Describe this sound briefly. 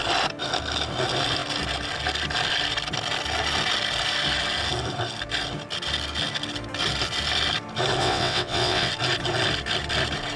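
Claret ash bowl spinning on a wood lathe while a turning tool cuts into its interior: a dense scraping hiss of wood being cut, with a few short breaks.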